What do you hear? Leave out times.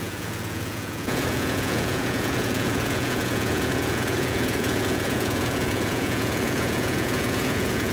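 Motorized sugarcane juice press running steadily with a constant mechanical drone while cane stalks are fed through its rollers.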